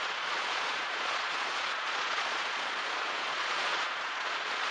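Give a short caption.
Wind rushing over a Bixler 1.1 electric FPV plane in flight, with the thin whine of its brushless motor and pusher propeller on top.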